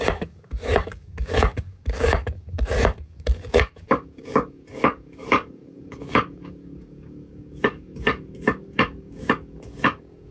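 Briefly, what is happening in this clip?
Kitchen knife chopping on a wooden cutting board.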